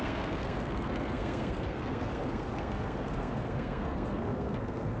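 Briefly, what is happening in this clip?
Space Shuttle solid rocket boosters and main engines firing through liftoff and ascent: a loud, continuous, crackling rumble.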